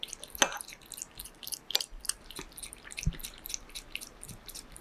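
A cat licking and eating soft food off a spoon: a quick, irregular run of small mouth clicks and licks.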